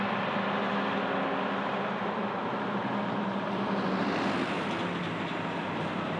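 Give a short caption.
Heavy diesel trucks passing on a hill road.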